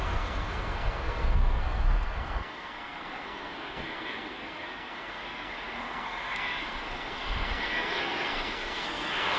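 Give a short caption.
Airliner engines passing close by, a heavy rumble with broad roaring noise.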